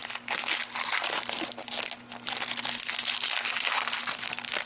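Foil wrapper of a 2012 Certified football card pack being torn open and crinkled by hand: a dense crackle, with a brief lull about two seconds in.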